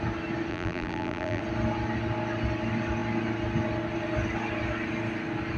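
Steady engine and tyre noise heard from inside a moving vehicle driving on a wet road, with a constant droning hum under it.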